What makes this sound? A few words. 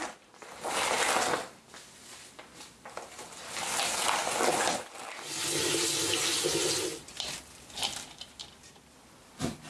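kitchen sounds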